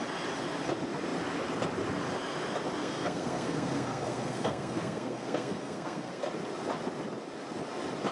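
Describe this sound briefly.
Passenger carriage of a train running on jointed track, heard close from an open window: a steady rumble with repeated clickety-clack of the wheels over rail joints.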